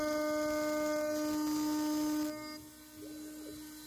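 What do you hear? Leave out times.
CNC router spindle at about 18,000 RPM driving a carbide end mill through aluminium: a loud, steady, high-pitched machining whine with a heavy chip load.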